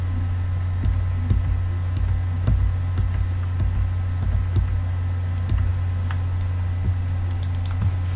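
Irregular single clicks of a computer keyboard and mouse as keys and buttons are pressed one at a time, over a steady low hum. Two louder clicks come close together near the end.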